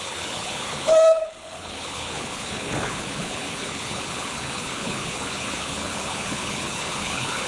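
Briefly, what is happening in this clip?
Steam train on a heritage line: the train running with steam hiss and rail noise.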